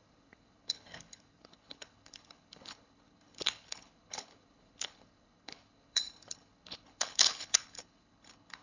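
Kitchen scissors snipping and cracking through the shell of a steamed crab: a quick, irregular run of sharp snips and crunches starting about half a second in, the loudest crunch coming near the end.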